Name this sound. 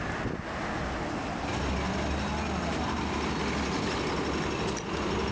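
siren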